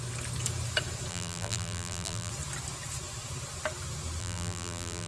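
Raw pork chunks sliding and dropping from a glass bowl into a ceramic mixing bowl as a wooden spatula pushes them along: faint wet slaps with a few light clicks, over a steady low hum.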